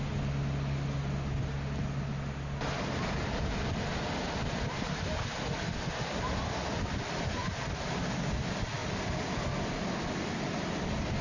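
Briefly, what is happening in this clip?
A shallow river rushing over a stony bed and small cascades, making a steady rush of water.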